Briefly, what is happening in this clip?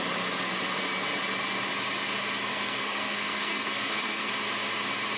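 Countertop blender with a glass jar blending a fruit smoothie with ice.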